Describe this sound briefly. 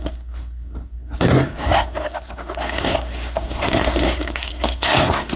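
Plastic wrapping on a 2020 Prestige Football trading-card blaster box being torn open and crinkled by hand. A few light handling clicks come first.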